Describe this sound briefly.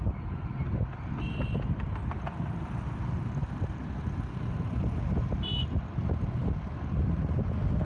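Traffic and wind noise from riding through city traffic: a constant rough rumble of engine and wind buffeting the microphone.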